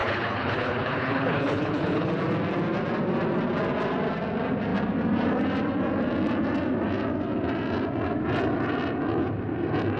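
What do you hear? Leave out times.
Loud, continuous jet noise from an RF-4E Phantom II's twin J79 turbojets on a low display pass.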